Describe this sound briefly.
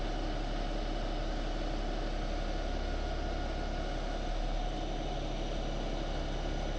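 Heavy diesel truck engine idling steadily with a low rumble, while the stuck dump truck is winched slowly forward out of deep mud.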